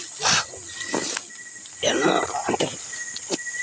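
Night insects keep up a steady high chirring while someone brushes through grass and leaves. There is a short loud rustle about half a second in, a few small clicks, and a brief muffled vocal sound about two seconds in.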